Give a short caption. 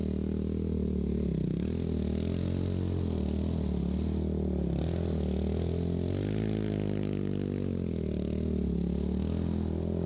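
2004 Yamaha YFZ450 quad's single-cylinder four-stroke engine revving up and down again and again as it slides around on ice and snow. In several stretches there is a hiss of the spinning tyres throwing up snow and ice.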